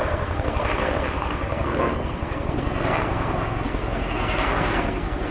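Wind buffeting an action camera's microphone with a steady fluttering rumble, and footsteps crunching on a stony trail roughly once a second.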